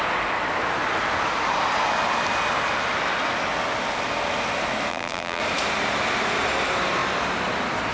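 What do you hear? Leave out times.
Alstom Citadis 302 tram pulling away from the stop and rolling off.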